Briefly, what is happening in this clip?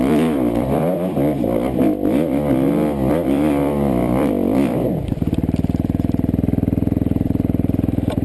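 Dirt bike engine revving up and down under load as it climbs a steep, rough trail, with occasional sharp knocks from the bike over the ground.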